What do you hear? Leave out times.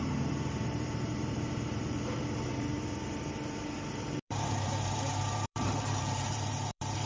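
Hydraulic straw baler running: a steady low machine hum.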